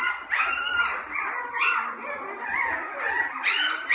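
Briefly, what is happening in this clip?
A litter of newborn puppies squeaking and whimpering together, many short high cries overlapping without a break.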